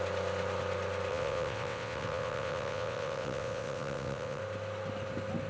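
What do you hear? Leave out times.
New Holland T7060 tractor's six-cylinder diesel engine working under load while pulling a slurry tanker and injector.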